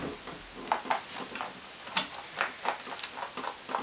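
A hare moving about on a plywood box: about a dozen light, irregularly spaced clicks and taps.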